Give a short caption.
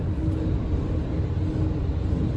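Končar TMK 2300LT low-floor tram running along the track, heard from inside the passenger area: a steady rumble of wheels on rails with a faint whine from the drive.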